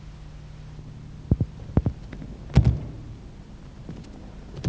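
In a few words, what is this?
footsteps on mat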